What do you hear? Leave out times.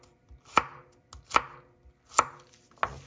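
Chef's knife chopping garlic cloves on a bamboo cutting board: sharp knocks of the blade on the wood, in quick runs with short pauses.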